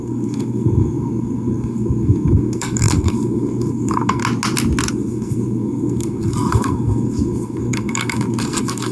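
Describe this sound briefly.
Lego bricks being handled and pressed together.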